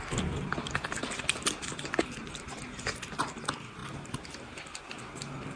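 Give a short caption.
A kitten chewing and licking food from a plate: faint, irregular wet clicks and smacks.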